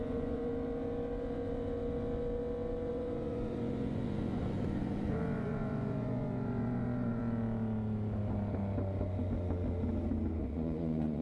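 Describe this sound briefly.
Yamaha MT-09's inline-three engine pulling the bike along. After a low start.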